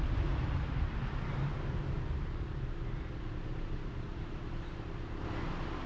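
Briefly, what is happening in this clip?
A Kia Cerato driving on a suburban road, heard from a camera mounted on the car.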